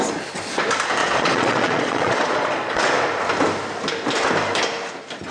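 Wooden plank and aluminium scaffold tower knocking and clattering as they are handled, a busy run of short knocks and scrapes.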